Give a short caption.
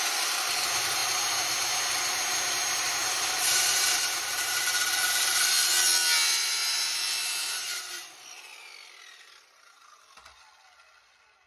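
A few faint knocks and handling sounds.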